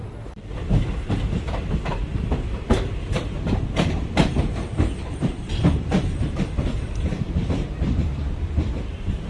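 Express passenger train running on, its coach wheels clicking irregularly over rail joints above a steady low rumble, heard from the coach's open doorway.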